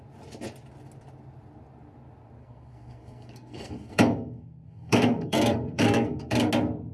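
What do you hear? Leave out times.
Steel truck-box door hinges creaking and squeaking in several loud bursts late on as the door is swung, freshly oiled but not yet worked in, over a steady low hum.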